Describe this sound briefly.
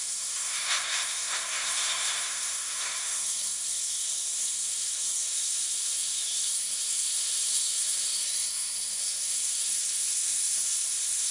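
Iwata HP-CS Eclipse gravity-feed airbrush spraying paint: a steady hiss of compressed air held on for long stretches.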